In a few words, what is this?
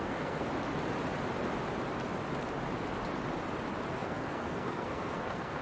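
rain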